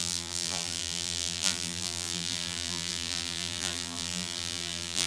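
Cold tap water running into a kitchen sink to wash collard greens: a faint steady hiss, with a few light clicks and knocks as the leaves are handled in the sink.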